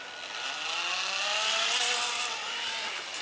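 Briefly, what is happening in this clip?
Zip line trolley pulleys running along the steel cable.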